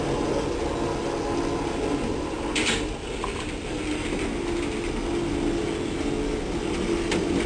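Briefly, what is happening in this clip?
LEGO monorail train's small electric motor running as the train drives along the plastic monorail track.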